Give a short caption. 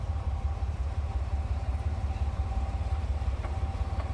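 ÖBB class 2067 diesel-hydraulic shunting locomotive running past with a rake of passenger coaches.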